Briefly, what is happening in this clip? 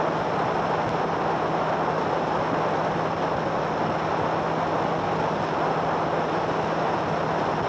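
A Phoenix bass boat running at about 78 mph: a loud, steady rush of wind and water, with a steady low hum from the outboard motor underneath.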